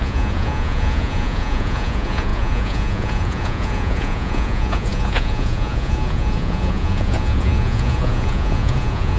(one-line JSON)
{"title": "City centre pedestrian crossing, Tartu, Estonia", "latitude": "58.38", "longitude": "26.73", "altitude": "41", "timezone": "Europe/Berlin"}